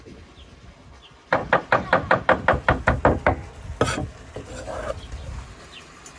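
Steel cleaver chopping fresh herbs on a wooden cutting board: a quick, even run of about a dozen chops, about seven a second, then one more single chop.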